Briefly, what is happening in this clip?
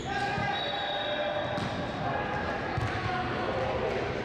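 Indoor volleyball rally in a large, echoing gym: the ball is struck and bounces, shoes squeak repeatedly in short high chirps on the hardwood court, and players shout to one another.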